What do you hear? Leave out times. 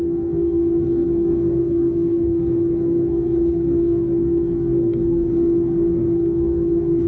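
Inside the cabin of an Airbus A330-300 taxiing with its GE CF6-80E1 turbofans at idle: a steady droning hum over a low rumble.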